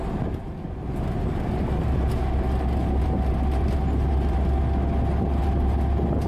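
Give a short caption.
Scania OmniCity single-deck bus on the move, heard from inside the saloon: a deep diesel engine drone with a steady drivetrain whine.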